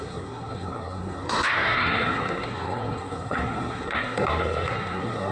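Pool break shot: a loud crack as the cue ball smashes into the racked balls about one and a half seconds in, with a brief clatter as the rack scatters. Several lighter clicks follow as the balls knock into each other and the cushions.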